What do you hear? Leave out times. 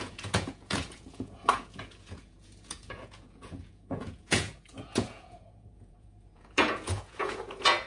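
Hammer and pry bar ripping a wooden door frame off a wall: repeated sharp knocks and cracks at an uneven pace.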